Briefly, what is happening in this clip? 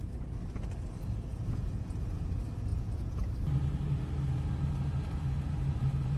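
Land Rover Defender driving on a country road, heard from inside the cab: a steady engine drone mixed with tyre and road noise.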